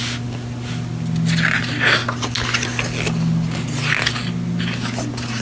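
Photobook cards and inserts being handled: rustling and crinkling, with a single sharp click about two and a half seconds in, over a steady low hum.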